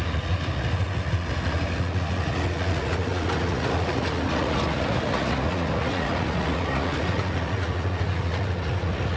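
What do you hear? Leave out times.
Diesel locomotive engine running with a steady low drone as the train approaches.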